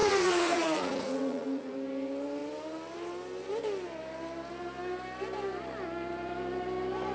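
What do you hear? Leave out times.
Superbike engines revving hard in repeated quick blips.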